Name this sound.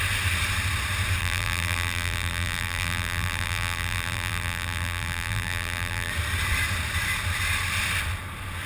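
wind noise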